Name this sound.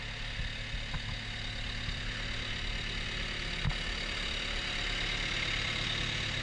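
skid steer engine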